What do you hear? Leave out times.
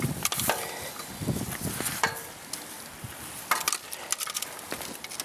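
Scraping, clicking and clattering as a bent strip of rusty sheet metal crusted with mussel shells is hauled out of the water on a magnet and put down on paving.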